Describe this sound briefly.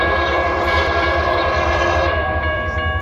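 Union Pacific SD70M's Nathan K3HA five-chime air horn sounding a horn salute at a grade crossing as the locomotive approaches.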